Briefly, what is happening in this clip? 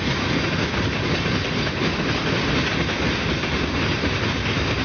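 Freight train of tank cars rolling past, a steady noise of steel wheels running on the rails.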